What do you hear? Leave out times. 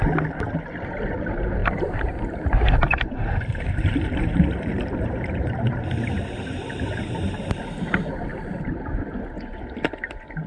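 Scuba diver breathing through an Apeks regulator underwater.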